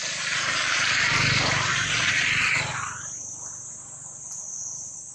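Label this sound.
vehicle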